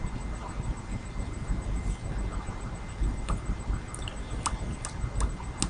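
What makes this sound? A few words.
lipstick applicator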